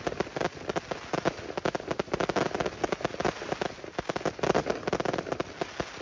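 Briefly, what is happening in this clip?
Fireworks going off in a dense, rapid barrage of bangs and crackling.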